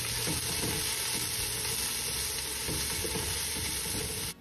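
Chopped onions, curry leaves, ginger and garlic sizzling in hot coconut oil in a pan, stirred now and then. The sizzle cuts off suddenly near the end.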